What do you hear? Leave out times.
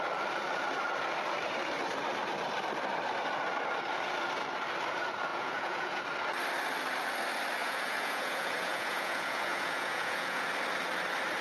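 Freight train of bogie coal hopper wagons passing at speed, a steady loud noise of wheels on rail.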